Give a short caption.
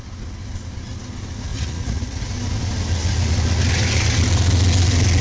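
Diesel freight locomotives passing close by.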